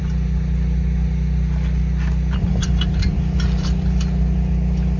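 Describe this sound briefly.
A steady low mechanical hum, with scattered light clicks and clinks from the metal tubes and fittings of a shed frame being handled.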